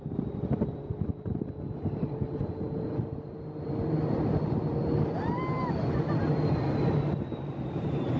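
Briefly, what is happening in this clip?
Test Track ride vehicle running at speed, with a steady rumble and wind rushing past the microphone.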